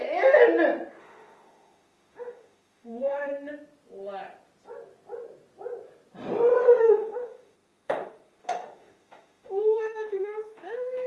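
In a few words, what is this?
voices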